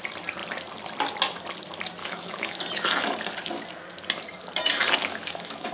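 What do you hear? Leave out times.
Chicken simmering and sizzling in thick gravy in a pan, while a spatula stirs and scrapes against the pan, with about half a dozen sharp scrapes and knocks as spice powder is mixed into the meat.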